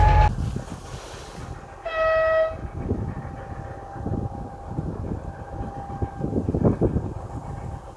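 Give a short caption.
Freight wagon wheels clack over rail joints a few times.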